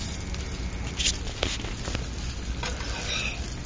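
Semolina pancakes frying in a little oil in a non-stick pan: a faint, steady sizzle, with two light clicks about one and a half seconds in.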